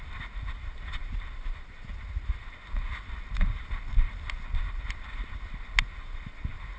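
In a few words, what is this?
wind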